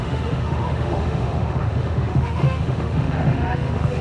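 Crowd of many men's voices talking and calling over one another, with a steady low rumble underneath.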